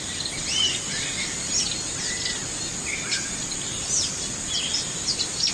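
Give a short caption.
Many small birds chirping and calling over a steady, high insect buzz, like crickets.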